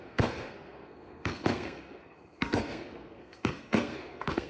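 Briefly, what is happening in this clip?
Aerial fireworks bursting overhead in rapid succession.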